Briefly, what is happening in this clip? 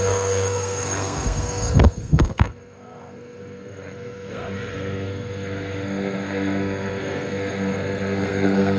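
Blade 330S electric RC helicopter with an X-Nova XTS brushless motor, flying with a steady motor and rotor whine that carries a high tone.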